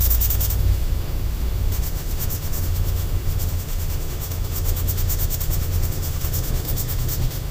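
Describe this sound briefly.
Yellow felt-tip marker scratching back and forth on a paper tracker sheet as a block is coloured in.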